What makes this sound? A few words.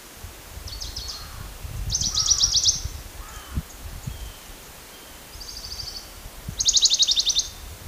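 songbird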